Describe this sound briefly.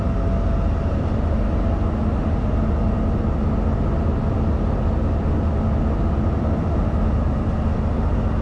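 20-cylinder MTU 20V4000 diesel prime mover of a CRRC SDA1 locomotive running steadily, heard from inside its engine room: a loud, even drone with a steady whine above it.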